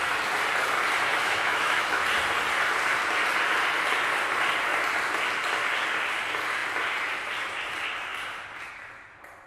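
Audience applauding, dying away over the last few seconds.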